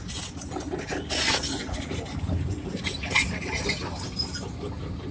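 A heavy earth-moving machine's diesel engine running low and steady, with irregular metallic clinks, scrapes and rattles as soil and stones are worked.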